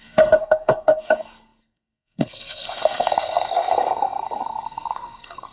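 A few sharp clicks, then water pours from a countertop drinking-water tap into a plastic cup from about two seconds in, the pitch of the filling rising steadily as the cup fills.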